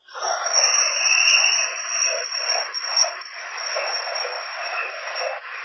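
Ghostbox, a modified world-band radio sweeping through medium-wave stations, putting out noise-reduced static with jumbled, indistinct voice fragments, like a discussion whose words can't be made out. The sound starts about a quarter second in and continues steadily.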